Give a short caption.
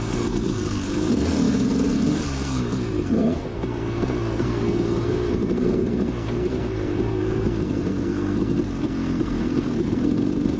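Dirt bike engine being ridden with constant throttle changes, its pitch rising and falling again and again.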